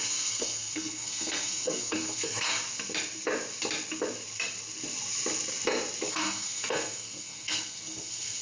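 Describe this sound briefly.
Diced chayote sautéing in a metal pan: a steady sizzle, with frequent sharp clicks and scrapes as a spatula stirs the pieces against the pan.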